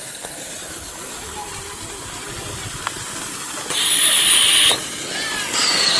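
Steady hiss of running water at a hot spring. Two loud, high-pitched buzzes cut in and out over it: one about four seconds in, lasting about a second, and a shorter one that dips slightly in pitch near the end. Faint short chirps sound in between.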